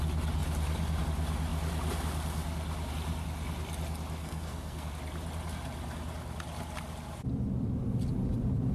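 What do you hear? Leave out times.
Steady low outdoor rumble of gusting wind mixed with road-traffic noise.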